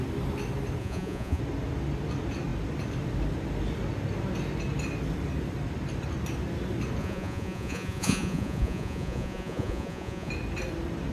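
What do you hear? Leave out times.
Gym ambience: a steady low rumble with scattered metallic clinks of weights.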